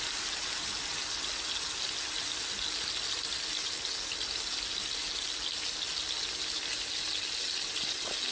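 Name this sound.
tap water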